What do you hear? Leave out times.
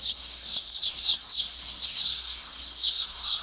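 Dense, steady chorus of birds chirping rapidly at a high pitch, over a faint low hum.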